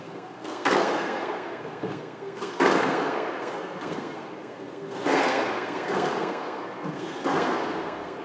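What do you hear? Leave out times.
Squash rally.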